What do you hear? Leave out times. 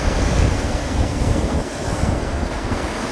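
Small waves breaking and washing up a sandy beach, with wind buffeting the microphone in a steady, uneven rumble.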